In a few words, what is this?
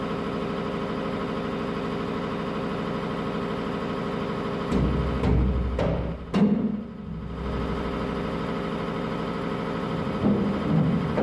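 plasma cutter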